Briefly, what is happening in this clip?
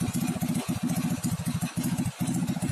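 Honda Supra Fit 110cc air-cooled four-stroke single-cylinder motorcycle engine running steadily in a go-kart frame, turning the bare rear axle.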